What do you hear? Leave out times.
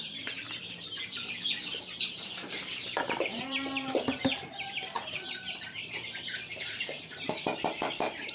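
Free-range native chickens clucking and calling among many short high chirps.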